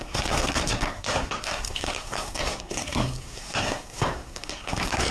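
A deck of cards shuffled by hand: irregular soft papery flicks and taps as the cards slide and knock against each other.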